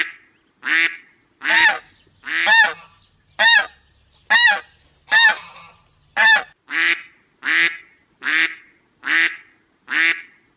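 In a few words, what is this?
duck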